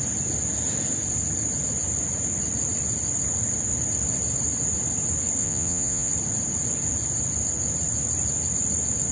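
A steady, high-pitched insect chorus, cricket-like, shrilling without a break, over a low even rushing background.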